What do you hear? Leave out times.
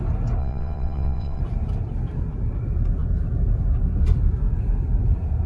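Car driving slowly over a rough dirt track, heard from inside the cabin: a steady low rumble of engine and tyres, with a few faint knocks early on.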